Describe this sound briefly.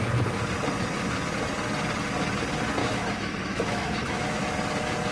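Boat engine idling with a few sharp clicks.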